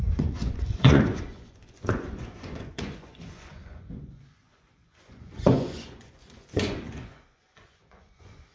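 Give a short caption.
A hammer knocking and working at wooden panel boards and framing, loosening a wall panel. The knocks are irregular, with scraping between them and short pauses.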